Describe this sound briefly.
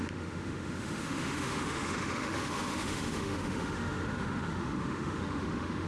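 Jet airliner engines: a departing jet's engine whine falls steadily in pitch over its roar as it climbs away.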